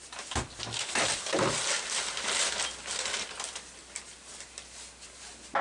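Kitchen clatter: scattered light clicks and knocks of breakfast things and newspaper pages being handled, then a louder clack about five and a half seconds in as a ceramic mug is set down on the tiled table.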